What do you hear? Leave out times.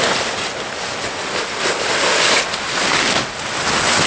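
Nylon tent fabric rustling and crinkling as a Naturehike tent is pulled from its stuff sack and its rainfly is thrown over it. A few sharp clicks and knocks sound among the rustling.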